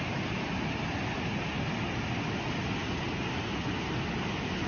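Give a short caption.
Floodwater rushing in a steady, dense torrent.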